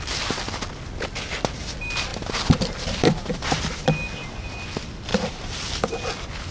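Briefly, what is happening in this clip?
Footsteps crunching through snow in an irregular walking rhythm.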